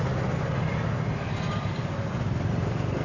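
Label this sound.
engine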